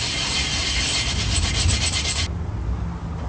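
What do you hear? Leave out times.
Rapid back-and-forth scrubbing by hand on the sealing face of an exhaust manifold flange, cleaning light carbon off the gasket surface.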